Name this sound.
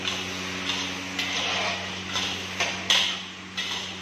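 spatula stirring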